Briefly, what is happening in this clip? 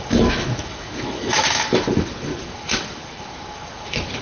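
Wire strippers biting and pulling the insulation off the ends of 14-2 cable conductors: a string of irregular sharp clicks and short scrapes.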